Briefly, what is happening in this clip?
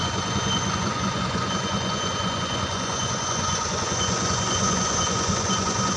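Tata LPT 1816 truck's diesel engine running steadily at idle, heard close by at the wheel.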